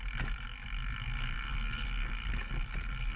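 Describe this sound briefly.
Mountain bike descending a downhill trail: a steady rush of wind and rumble, with the bike rattling and clicking over the rough ground.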